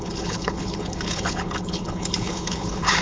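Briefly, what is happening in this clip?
Chicken wings being bitten into and chewed.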